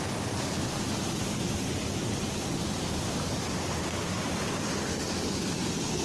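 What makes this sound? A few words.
river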